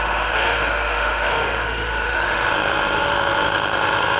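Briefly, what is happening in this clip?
Handheld percussive massage gun running against the back and shoulder: a steady electric buzz over a low hum.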